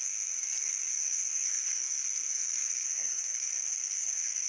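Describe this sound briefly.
Steady, high-pitched drone of insects, with faint voices low underneath.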